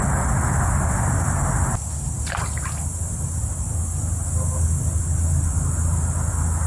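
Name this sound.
outdoor ambience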